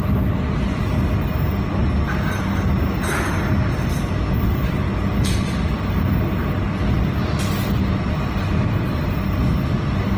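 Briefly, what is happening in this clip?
Steady low hum of a jewelry laser welding machine and its water chiller running, their cooling fans turning, with a few short sharp clicks now and then.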